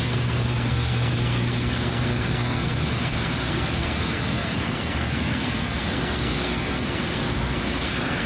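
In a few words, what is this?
hum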